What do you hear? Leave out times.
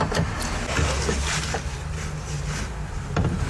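Handling noises from a car's folding rear seatback and trunk carpet being moved by hand: several sharp knocks and clunks, with rustling of fabric and carpet. A low steady rumble runs underneath.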